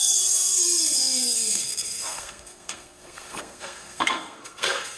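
Hydraulic shop press with a bottle jack being let down: a loud, high squeal falling steadily in pitch for about two seconds as the ram retracts off the freshly pressed pinion bearing. This is followed by a few sharp metal clicks and clanks, the loudest near the end.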